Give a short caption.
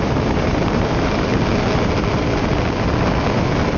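Dirt bike engine running under way, buffeted by wind rush on the helmet-mounted microphone.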